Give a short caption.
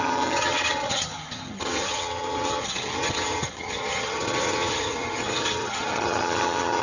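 Stihl 3001 backpack brush cutter's two-stroke engine running at high revs, its pitch dipping again and again as the blade bites into thick grass.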